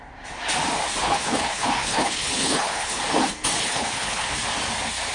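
Compressed-air paint spray gun hissing steadily as it sprays black automotive paint. It cuts out briefly twice, just after the start and about halfway through, as the trigger is let off.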